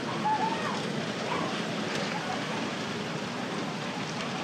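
Steady rushing noise of a flood of water and wreckage sweeping through a town, with faint scattered crackles of debris.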